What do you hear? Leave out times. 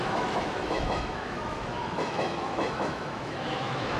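JR West 103-series electric commuter train running past close by, with a continuous rumble and repeated clacks as its wheels cross rail joints.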